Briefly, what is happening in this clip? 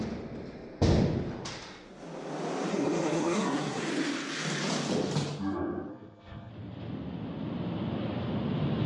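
Spin Master die-cast monster trucks rolling down a plastic drag-racing track.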